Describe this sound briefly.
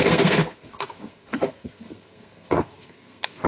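Hand saw cutting through a wooden strip in a wooden miter box.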